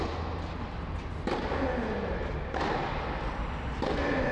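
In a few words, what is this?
tennis ball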